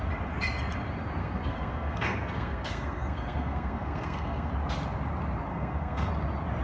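Steady city street traffic noise with a low hum, crossed by a few light clicks at uneven intervals.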